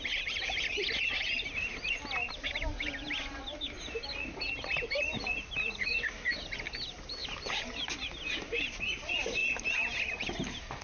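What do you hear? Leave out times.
A brood of chicks and ducklings peeping without pause: many overlapping high-pitched cheeps, with runs of quick evenly spaced peeps, and a few light knocks.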